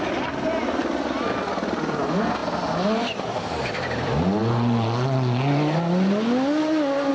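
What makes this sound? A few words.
rally car engine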